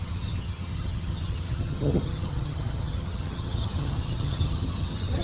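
Steady low outdoor rumble, with a short bit of voice about one and a half seconds in and again near the end.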